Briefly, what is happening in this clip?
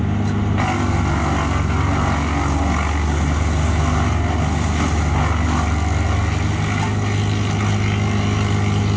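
Diesel-engined towable 6-inch woodchipper running steadily at working speed while branches are fed in and chipped, the engine's hum under a continuous grinding rush of chipping.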